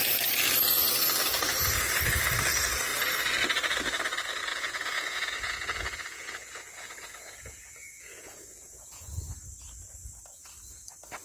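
HoBao VTE 1/8 on-road RC car on a 4S battery passing close at full speed: a loud rushing whine of its electric motor and tyres right at the start, fading steadily over about six seconds as the car runs off down the road.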